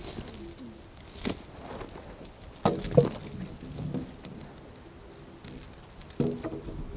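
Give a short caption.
Steel chain rattling and clinking in several short, irregular bursts as it is handled and wrapped around a felled log.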